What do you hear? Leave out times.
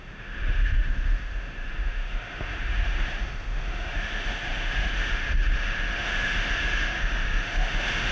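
Wind buffeting the microphone of a skier's action camera, over the steady hiss and scrape of skis running on packed snow.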